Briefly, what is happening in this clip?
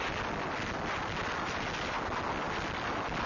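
Concert crowd screaming, overloading a phone's microphone into a loud, steady, distorted roar.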